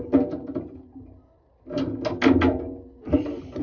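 Plastic radiator plug being tightened onto a radiator's threaded metal connection with water pump pliers: rapid creaking clicks of plastic turning on metal thread, in two spells with a short pause between, then a scraping rustle near the end.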